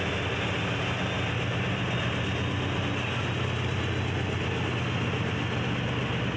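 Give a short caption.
Freight train passing with its diesel locomotives running loud and steady.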